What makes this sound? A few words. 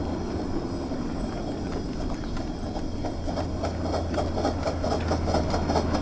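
steam locomotive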